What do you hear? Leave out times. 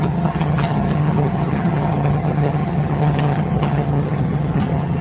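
Jet airliner's engines and cabin noise while taxiing on the ground: a steady low rumble with a thin steady whine over it, and a couple of light knocks.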